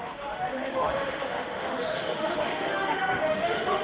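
Young female handball players calling out on court over a handball bouncing on the wooden hall floor, with a few short high squeaks scattered through.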